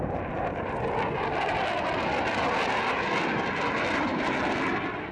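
Jet roar of an F-4C Phantom II's twin J79 turbojets as it flies past. The roar swells to its loudest about four seconds in, then eases off near the end.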